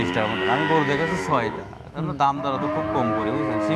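Cattle lowing: a few shorter moos, then one long moo held at a steady pitch from about two and a half seconds in.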